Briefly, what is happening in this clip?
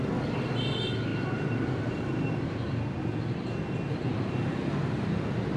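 Steady rumble of busy street traffic.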